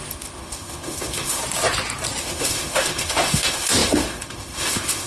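Plastic packaging film crinkling and rustling as it is peeled off an EV charger's unit and cable, with scattered small clicks and one sharp crack about four seconds in.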